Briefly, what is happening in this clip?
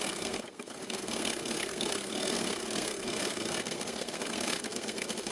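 Computerized embroidery machine stitching, sped up, its needle going in a fast, dense clatter.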